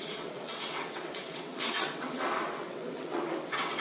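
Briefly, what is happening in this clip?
Metal cage nuts being pushed and snapped into the square holes of a network rack's mounting rail: scattered metallic clicks and scrapes, a few louder snaps among them.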